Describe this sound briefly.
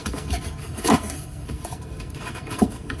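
A cardboard box being opened by hand, its flaps pulled up and folded back, with a few sharp knocks and rubs of cardboard.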